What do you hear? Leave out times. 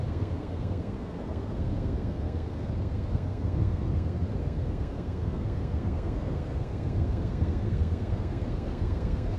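Wind buffeting an outdoor camera microphone: a steady low rumble that swells and eases with the gusts.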